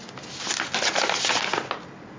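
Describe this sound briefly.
Paper airmail envelope being handled and opened: a few light paper clicks.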